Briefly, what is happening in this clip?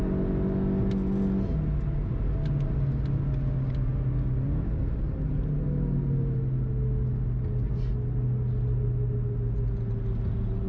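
VW Golf 7 GTI TCR's turbocharged four-cylinder engine pulling hard through the gears, heard from inside the cabin.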